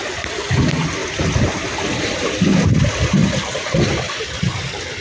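A small brook, running low, trickling steadily, with a couple of sharp clicks about half a second and half a second in and irregular footsteps on a path.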